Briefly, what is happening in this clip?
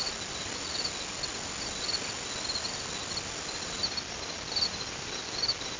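An insect chorus.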